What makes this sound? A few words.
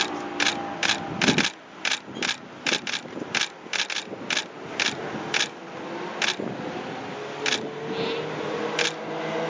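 camera shutter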